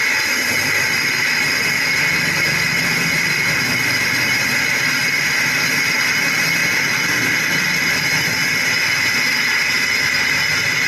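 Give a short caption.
Lathe spinning an engine flywheel while a cutting tool takes a facing pass across its clutch face, a steady machining noise with a high whine held throughout. The pass is skimming out the deep grooves worn by the clutch lining that cause clutch drag.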